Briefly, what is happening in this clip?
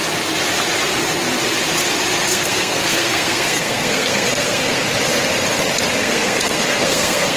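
Steady rush of a stream running over rocks, with a dozen or so short sharp clicks scattered through it.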